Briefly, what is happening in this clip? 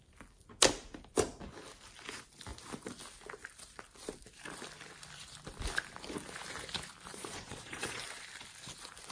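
Hands squishing and stretching fluffy slime.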